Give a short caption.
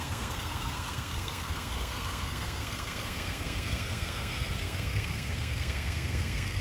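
Steady outdoor street ambience: an even wash of noise over a low rumble, with no distinct events standing out.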